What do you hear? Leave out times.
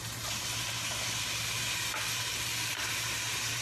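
Diced pork belly frying in a stainless-steel pot of sautéed tomato, garlic and onion, its fat rendering.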